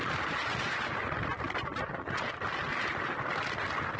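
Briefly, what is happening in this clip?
Strong wind of a dust storm blowing across a phone's microphone: a continuous rushing noise that swells and eases.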